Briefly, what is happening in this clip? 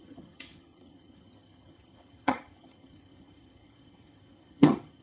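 Three sharp taps, well apart, as an acrylic paint dabber is pounced onto card stock to splat the paint.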